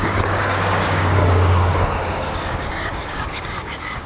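A pug growling while it play-fights with another small dog, a rough steady rumble that swells through the middle and eases off toward the end.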